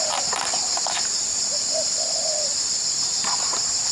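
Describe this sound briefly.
A steady, high-pitched insect chorus.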